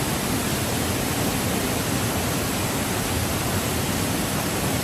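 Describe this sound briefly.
Waterfall: falling water making a steady, even rush of noise.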